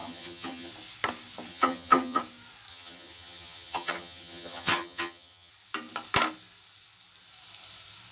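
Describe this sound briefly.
Chopped onion, garlic and green chilli sizzling in hot oil in a kadai, with a steady hiss, while a wooden spatula stirs them, scraping and knocking against the pan.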